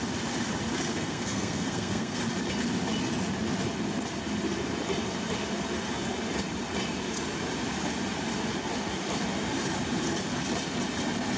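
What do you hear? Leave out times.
A passing Indian Railways express made up of LHB coaches, its wheels running steadily over the rails in a continuous noise that grows slightly louder as the coaches go by.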